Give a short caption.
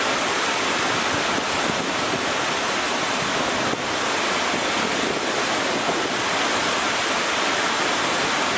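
A large waterfall pouring into a churning plunge pool, a steady rush of falling water that never lets up.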